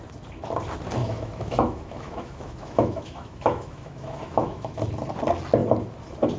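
Screwdriver tip scraping and clicking against the slotted screw heads of an old slide bolt on a wooden door: a dozen or so short metallic clicks and scrapes at irregular intervals. The tip is too wide to seat in the narrow slots.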